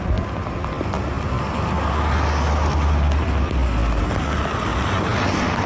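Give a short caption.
Cars driving past on a rain-soaked road, their tyres hissing through the water with a low engine rumble.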